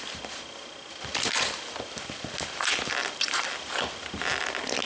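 Justin patrol boots stomping and grinding into mashed food on a hard kitchen floor. The soles press and twist through the mess in several short bursts of noise that begin about a second in, the loudest about one and a half seconds in and near three seconds.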